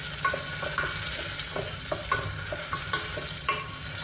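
Green peas sizzling in hot oil in an aluminium pressure cooker, stirred with a wooden spoon that clacks against the pot in irregular ringing knocks over a steady hiss.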